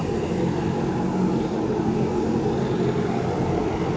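Motorised road sweeper running: a steady engine drone with a few held tones.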